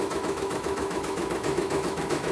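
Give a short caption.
CNY portable embroidery machine running steadily through a stitching test, with a fast, even stitching rhythm. It is on test for heavy rotation, and the technician finds the rotation somewhat heavy.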